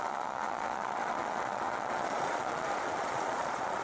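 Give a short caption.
Airbus A320's IAE V2500 turbofan engines running at taxi power as the jet turns to line up on the runway.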